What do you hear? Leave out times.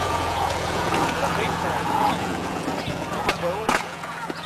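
Skateboard wheels rolling slowly over a stone-paved sidewalk, a steady rough noise broken by several sharp clacks of the board.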